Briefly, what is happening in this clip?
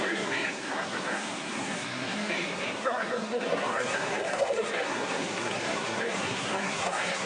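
Race car engines running at speed around a short oval track, loud and continuous, their pitch rising and falling as the cars accelerate down the straights and lift into the turns.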